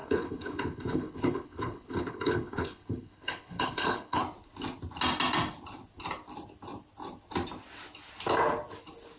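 Screwdriver backing small screws out of a steel lock case: scattered light metallic clicks and scrapes, with one louder click near the end.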